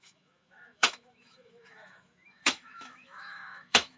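A blade chopping into the husk of palmyra palm fruits (ice apples) to open them: three sharp strikes, roughly a second and a half apart.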